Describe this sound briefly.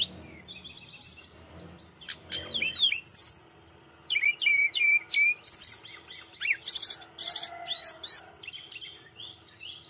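Caged male hill blue flycatcher (tledekan gunung) singing in full voice: quick, varied phrases of high chirps and trills, broken by short pauses.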